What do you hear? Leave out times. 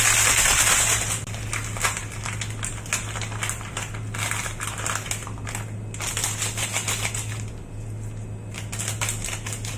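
Packaging being handled and crinkled.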